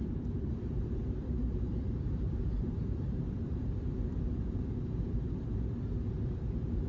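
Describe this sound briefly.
Steady cabin noise inside an Airbus A321neo in flight: a dense, even low rumble of airflow and its Pratt & Whitney geared turbofan engines, heard from a window seat over the wing.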